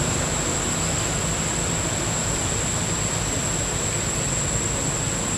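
Steady outdoor background ambience: an even hiss with a constant, thin, high-pitched whine held over it, and no distinct events.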